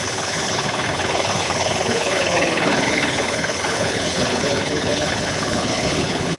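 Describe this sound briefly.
Gauge 1 model trains running on the layout track: a steady rumble and clatter of wheels on rail.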